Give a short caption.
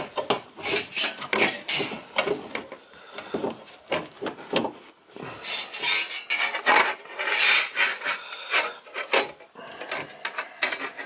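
Dishwasher kick-plate panels being slid, scraped and tapped into place against a tile floor: irregular scrapes, rubs and light metallic clatters.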